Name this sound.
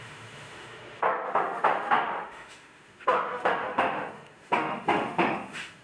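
hammer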